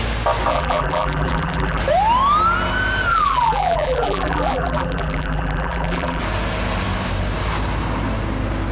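A single siren wail rises and then falls over about two and a half seconds, with a short run of rapid beeps about half a second in.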